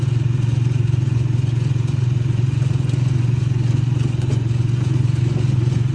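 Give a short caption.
Engine of a small motor vehicle running steadily while driving along.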